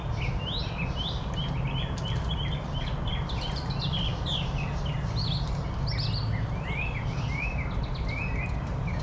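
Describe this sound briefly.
Several small birds chirping and calling continuously in quick, overlapping chirps, over a steady low rumble.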